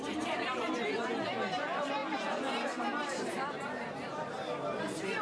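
Many people talking at once: the overlapping voices of a gathered crowd, steady and loud throughout.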